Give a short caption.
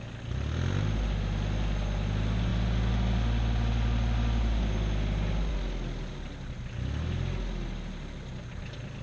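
Compact tractor engine working a front loader, its pitch rising and falling over and over as it revs up and drops back.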